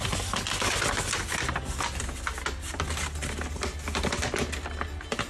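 Paper instruction sheets being handled and crumpled, an irregular crackling rustle.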